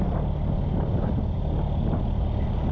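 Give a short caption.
Heavy wrecker's diesel engine running steadily under way.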